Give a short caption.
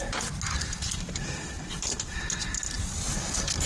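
Irregular metal clinks, taps and a short scrape of tools and small parts as the hydraulic timing-chain tensioner is unbolted from the engine.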